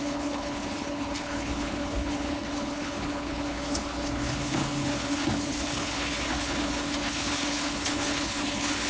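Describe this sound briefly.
Glass noodles, seafood and vegetables sizzling in a frying pan while being stir-fried, with a wooden spatula and chopsticks clicking against the pan a few times.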